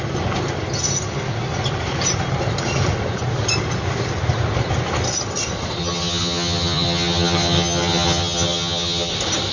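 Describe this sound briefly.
Tram wheels on street track: repeated clacking as the wheels cross rail joints and switches.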